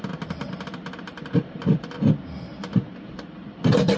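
Tabletop guillotine paper cutter being worked on printed card stock: light rapid ticking for about a second and a half, then several dull knocks, the loudest near the end.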